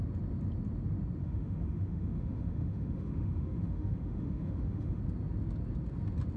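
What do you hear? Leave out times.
Airbus A320 cabin noise in the climb after takeoff: a steady low rumble of the engines and rushing air, heard from a window seat over the wing.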